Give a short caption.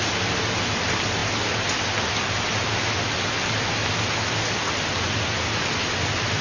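Steady rain falling, an even hiss with a few sharper drop ticks here and there.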